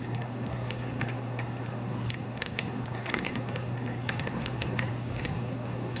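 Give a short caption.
Steel lock pick and tension wrench ticking and scraping against the pins of a Master Lock 6270 puck lock's six-pin, security-pinned cylinder as the pins are picked toward a false set.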